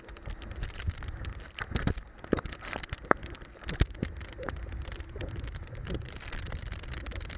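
Water splashing and spraying against an inflatable banana boat towed at speed over choppy sea, with irregular sharp knocks as it slaps over the waves and a low rumble of wind and water.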